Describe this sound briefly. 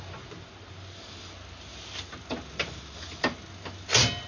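Sharp clicks and knocks of hand work on a table saw's metal rip-fence lock lever as a golf ball is fitted onto it as a knob.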